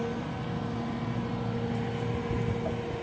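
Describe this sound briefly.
Cat M318F wheeled excavator's diesel engine running, with a wavering hydraulic whine as the quick coupler works the attachment.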